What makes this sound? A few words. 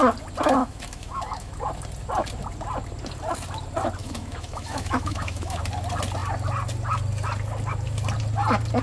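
duck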